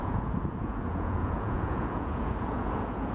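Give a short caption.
A car engine running, heard close at its twin exhaust pipes and rising in revs a few times. After a break, a car engine and road noise grow steadily louder as a car approaches.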